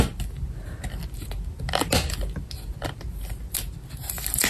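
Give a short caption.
Packaging handled by hand.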